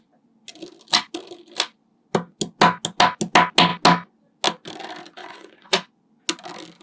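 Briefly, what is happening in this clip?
Small magnetic balls snapping together in quick runs of sharp clicks as rows and blocks of them are pressed into place, with short stretches of rattling between the runs.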